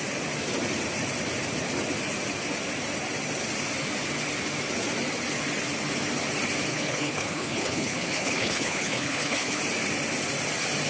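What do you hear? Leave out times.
Spiral welded pipe mill running: steady loud machinery noise made of a broad hiss over a constant low hum.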